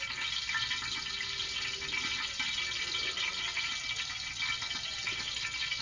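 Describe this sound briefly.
Steady hissing and bubbling of a large stainless stockpot of chicken broth boiling on a gas burner.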